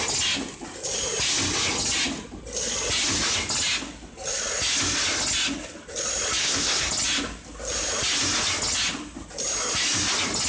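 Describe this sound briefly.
Vertical form-fill-seal packing machine with a multihead weigher running in its bag cycle, packing corn flakes.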